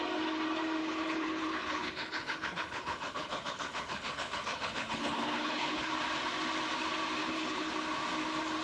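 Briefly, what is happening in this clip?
Norfolk & Western 611, a J-class 4-8-4 steam locomotive, approaching with a rapid, steady exhaust beat.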